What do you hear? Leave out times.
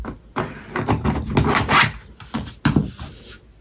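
Cardboard game pieces being handled in a box insert: square tiles and standees picked up, set down and slid against the sides, making many irregular small clicks, taps and knocks.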